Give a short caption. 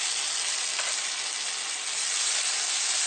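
Oil sizzling steadily in a nonstick wok as finely chopped garlic and ginger fry with freshly added Schezwan sauce, a spatula stirring the mix.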